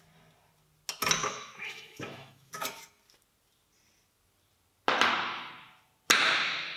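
Metal brake parts being worked loose at a Renault Mégane III rear caliper: a few sharp metallic knocks and clinks, then two loud clattering hits about a second apart near the end, each dying away.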